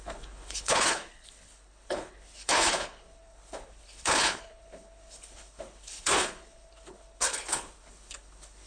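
Five sharp hammer blows, about one every one and a half seconds, with lighter knocks in between, struck on locking pliers clamped to an alternator pulley to break its right-hand-threaded fit on the shaft loose. The blows stop about seven and a half seconds in.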